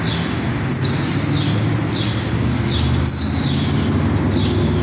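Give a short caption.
Birds chirping over and over in short, high, falling calls, over a steady low hum.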